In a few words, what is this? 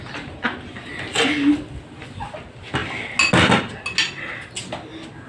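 laughter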